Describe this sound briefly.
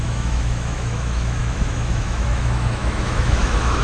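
Steady low rumble of a moving vehicle.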